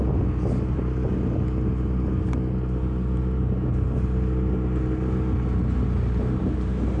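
Outboard motor on a small inflatable boat running steadily at a constant speed.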